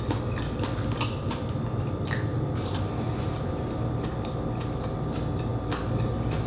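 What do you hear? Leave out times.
Close-miked chewing and wet squishing of soft food eaten by hand from a sauce-filled dish, with scattered small mouth clicks and smacks over a steady faint hum.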